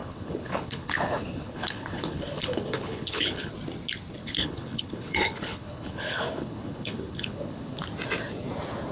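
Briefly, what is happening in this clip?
Close-up eating of spicy instant noodles: slurping the strands off a fork and chewing.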